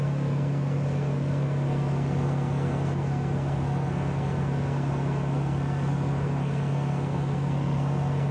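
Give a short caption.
Ultralight aircraft's engine and propeller running steadily in flight, heard from inside the cockpit as a low, even hum.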